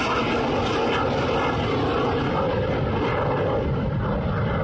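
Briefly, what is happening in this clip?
F-35 Lightning II fighter jet's single turbofan engine rumbling loudly as the jet flies past on approach with its landing gear down.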